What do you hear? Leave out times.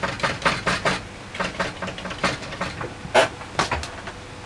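A dry, scuffed-up flat watercolour brush, its hairs splayed, dabbing lightly and repeatedly on paper to stipple leaves.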